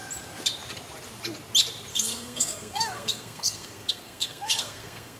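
Newborn macaque giving a few short, thin cries, each rising then falling in pitch, over irregular sharp clicks and rustles.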